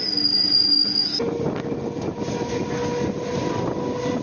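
Chennai suburban electric train running, heard from inside the moving coach: wheels rumbling on the rails. A steady high whine in the first second and a half gives way to a lower steady tone over the rumble.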